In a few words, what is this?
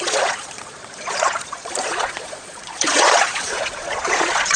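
waves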